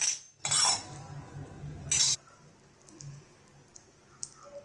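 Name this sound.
cooking utensil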